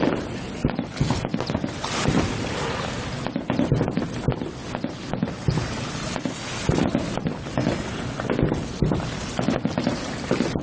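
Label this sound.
fireworks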